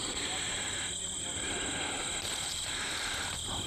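Steady high-pitched trilling of field insects, with one sharp snap about two and a half seconds in as an apple is pulled off a wild apple tree.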